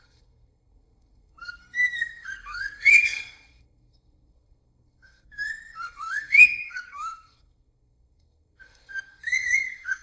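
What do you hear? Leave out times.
Cockatiel singing.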